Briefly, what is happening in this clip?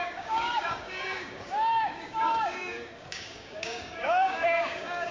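Several voices shouting in a large, echoing sports hall during a full-contact karate bout.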